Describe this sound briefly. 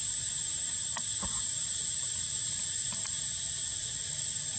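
A steady high-pitched whine over a low hum.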